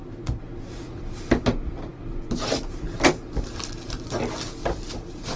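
Trading cards and cardboard card boxes being handled and set down on a tabletop: scattered light knocks and clicks with bursts of rustling cardboard.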